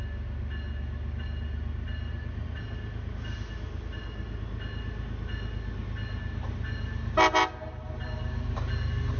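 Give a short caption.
MBTA commuter rail diesel locomotive approaching and passing: its engine's low rumble grows steadily louder.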